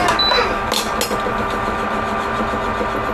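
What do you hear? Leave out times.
V-Guard VIRC 01 infrared cooktop running with its cooling fan, a steady hum with a whine of several fixed tones, while it heats a steel tumbler of water.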